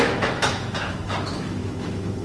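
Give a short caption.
Footsteps on a rubber gym floor, with a few scattered light knocks and clicks.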